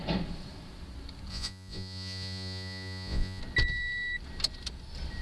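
Komatsu hydraulic excavator working on a building demolition: a steady low engine rumble with several sharp metal clanks, and a brief high-pitched tone about three and a half seconds in.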